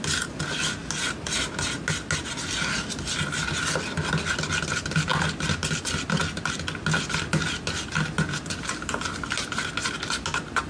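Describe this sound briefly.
A metal palette knife stirring and scraping thick paint around the inside of a plastic cup, a continuous rapid scraping with a steady high squeak in it, as red is mixed into purple.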